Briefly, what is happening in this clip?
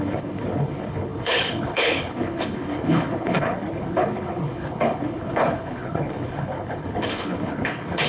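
Irregular sharp metallic clicks and clinks from a Tekton click-type torque wrench and hand tools as they are worked and handled, tightening screws on a motorcycle handlebar clamp and hand-control switch housing.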